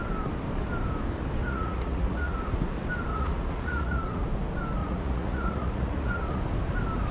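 A bird calling over and over: a short, thin falling note about every two-thirds of a second, once doubled, over a steady rushing background noise.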